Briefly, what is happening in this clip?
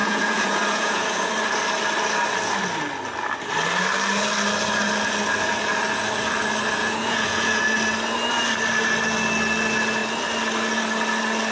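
Small press-to-run personal blender motor whirring as it grinds chilies, shallots, garlic, candlenuts and dried shrimp with a little water into a spice paste.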